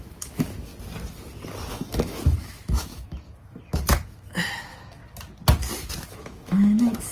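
Rustling and scattered soft knocks as the deflated Intex Dura-Beam airbed's fabric is handled and spread out. Near the end a woman's voice holds a long drawn-out note for about two seconds, louder than the handling.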